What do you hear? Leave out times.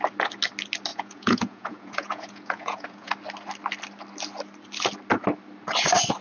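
Hands opening a cardboard Panini Preferred trading-card box and handling what is inside: a string of small clicks and taps from the lid and packaging.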